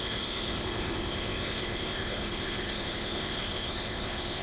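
Nebulizer's electric air compressor running steadily: a constant hum with a hiss of air above it.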